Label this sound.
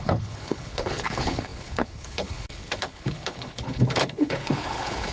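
knocks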